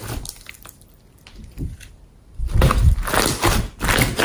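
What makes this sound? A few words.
slime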